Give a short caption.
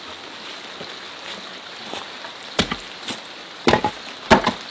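A small axe splitting kindling on a wooden chopping block.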